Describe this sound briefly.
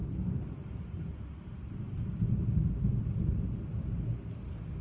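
Thunder over heavy rain.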